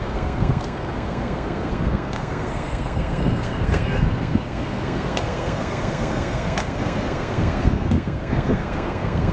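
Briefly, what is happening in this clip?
City street traffic noise: a steady low rumble of passing cars and buses, with a few sharp clicks scattered through it.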